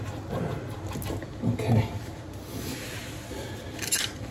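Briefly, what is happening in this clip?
Scattered small clicks and scrapes of hand work with tools and wallpaper.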